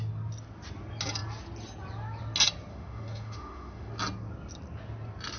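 Loose steel 8 mm bolts clinking against each other in a hand as they are drawn one by one out of a Hero Maestro Edge scooter's kick-start chamber cover: a string of short, sharp metallic clicks. A low steady hum runs underneath.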